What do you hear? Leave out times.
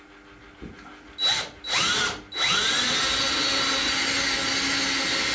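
Cordless drill boring holes through a wooden cupboard door: two quick blips on the trigger.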